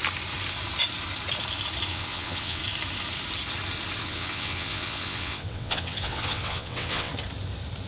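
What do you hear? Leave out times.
Bacon frying in a pan, a steady sizzling hiss with light crackle.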